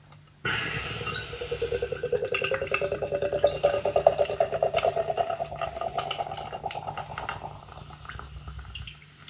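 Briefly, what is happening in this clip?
Pale ale poured fast from a 440 ml can into a glass.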